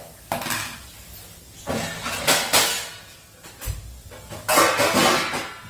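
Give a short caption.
Kitchen utensils clattering: pots, dishes and spoons knocked and set down in a string of irregular clinks and knocks.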